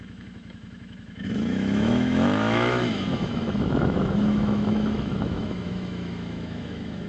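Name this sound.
quad bike engine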